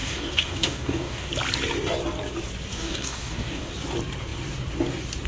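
Wooden spoon stirring a thin, watery semolina mixture in a metal pot: faint sloshing with light scrapes and clicks of the spoon against the pan, cutting off abruptly near the end.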